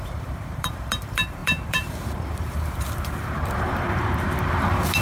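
A quick run of five sharp clinking taps with a brief ring, about half a second in, then three more near the end, over a low steady hum.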